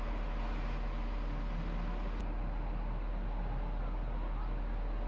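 Steady, loud vehicle and street noise with a constant low rumble. No single car is heard passing by.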